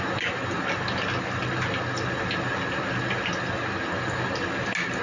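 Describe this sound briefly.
Bakwan (vegetable fritter) batter deep-frying in hot oil in a stainless steel wok: a steady sizzle, with a few sharp clicks scattered through it.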